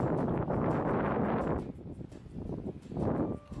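Wind buffeting a handheld camera's microphone: a loud rushing rumble that starts suddenly and lasts about two seconds, then eases, with a shorter gust about three seconds in.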